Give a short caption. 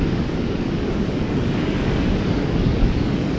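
Steady surf washing onto the beach, mixed with low wind rumble on the microphone.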